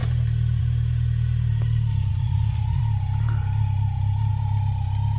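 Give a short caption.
Kawasaki Z900 inline-four motorcycle engine idling steadily.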